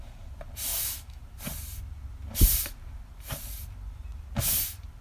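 Air hissing through the vent holes of a large 6S RC truck tire as it is squeezed by hand, in about five short spurts roughly a second apart, the middle one loudest.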